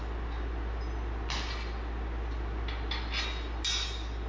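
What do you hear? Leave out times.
Steel hardware and the shop press's steel brackets clinking and knocking against its H-frame as they are fitted by hand.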